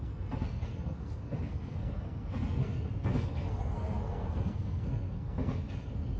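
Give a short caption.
Running noise of a moving passenger train heard from inside an economy coach: a steady low rumble from wheels and rails, with occasional faint clicks.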